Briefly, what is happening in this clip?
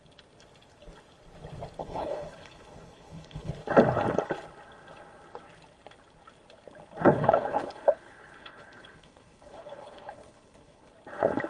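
Muffled water noise picked up by a submerged action camera.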